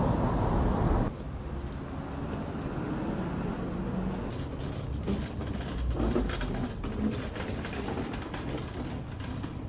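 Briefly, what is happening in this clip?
Town street noise.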